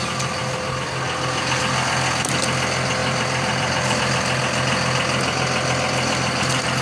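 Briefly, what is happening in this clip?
Vehicle engine idling steadily close by, a constant pulsing hum.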